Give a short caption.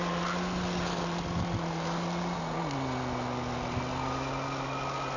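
Rally car engine running hard at high revs while the car slides along an ice track.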